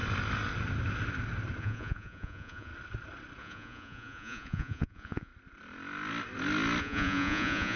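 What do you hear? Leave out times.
Suzuki RMX450Z's single-cylinder four-stroke engine revving up and dropping back again and again as the bike is ridden hard off-road, heard from on the bike, with a couple of abrupt breaks.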